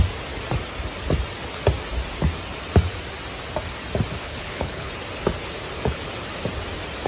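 Footsteps climbing wooden stairs: a steady series of dull thumps, a little under two a second, over a steady background hiss.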